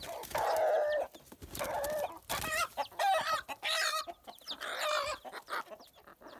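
A flock of domestic chickens and roosters clucking, short calls overlapping one after another, thinning out near the end.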